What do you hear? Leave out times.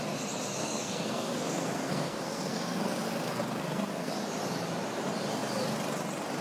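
Go-karts lapping a track: engines running steadily, with repeated high-pitched tyre squeals as they corner on the smooth concrete.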